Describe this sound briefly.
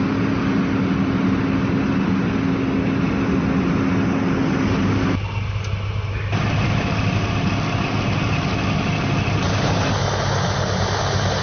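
Heavy vehicle engines idling with a steady hum, changing abruptly a few times.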